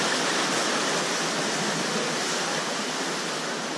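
Small waves washing and foaming over shoreline rocks: a steady rush of surf that eases slightly near the end.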